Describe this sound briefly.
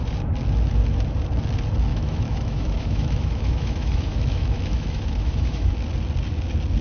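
Car driving on a wet road, heard from inside the cabin: a steady low rumble of tyres and engine with an even hiss of spray.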